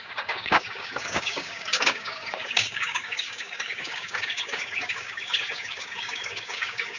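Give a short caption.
Water running steadily from a tap into a steel kitchen sink.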